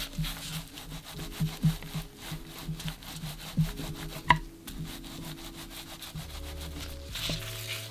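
Thin wooden dowel pressed hard and rolled back and forth over a cornmeal-dusted dough roll on a wooden board: quick rubbing strokes with light wood-on-wood knocks, and one sharper knock about four and a half seconds in.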